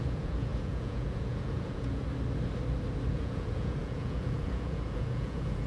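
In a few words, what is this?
rumble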